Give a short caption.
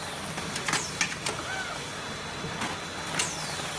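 Bandall automatic banding machine running, banding stacked food trays.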